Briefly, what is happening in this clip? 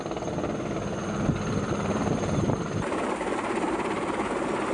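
Helicopter running close by: a steady rush of rotor and engine noise. The sound changes abruptly a few times as the footage cuts between shots.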